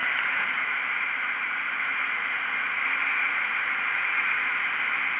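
Steady rush of wind and road noise from a KTM Duke 125 motorcycle riding along an open road at speed, with no distinct engine note standing out.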